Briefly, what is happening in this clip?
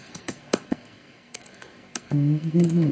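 Typing on a computer keyboard: a quick, uneven run of key clicks as a name is typed.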